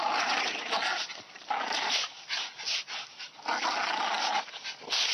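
A dog making a string of noisy, breathy bursts, each about half a second to a second long, with short gaps between them.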